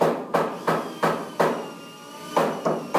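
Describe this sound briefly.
Hammering on wood.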